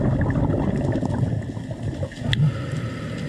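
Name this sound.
diver bubbles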